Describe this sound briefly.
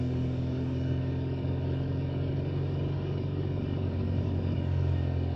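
Motorcycle engine running at motorway cruising speed.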